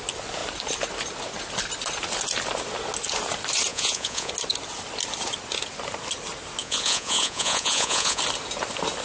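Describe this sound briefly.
Ice screw being twisted by hand into waterfall ice.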